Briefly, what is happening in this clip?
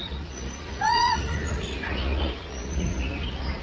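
Baby macaque's short high chirping squeaks.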